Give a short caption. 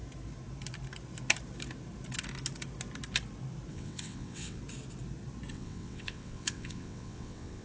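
Scattered small clicks and taps of a scale model car's parts being handled and fitted together.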